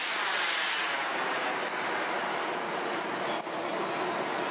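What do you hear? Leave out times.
Jets Munt Merlin M90 model gas-turbine engine of a 1/7th-scale RC F-16 running in flight: a steady jet rush with a thin whine.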